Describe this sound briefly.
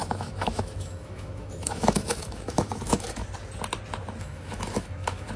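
Irregular light taps, clicks and scratches of cats' paws and claws on a cardboard box as they move about in and on it.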